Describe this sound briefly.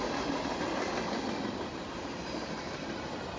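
Freight cars of a passing manifest train rolling by close up.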